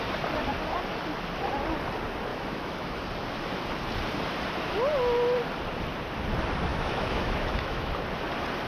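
Sea surf washing in around the shallows as a steady rush, with a short voice call about five seconds in.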